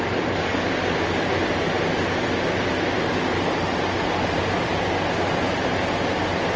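Steady rushing air with a low hum underneath from a powder-coating setup: the spray booth's fan pulling air through its filter and the powder gun's air flow while red powder is sprayed.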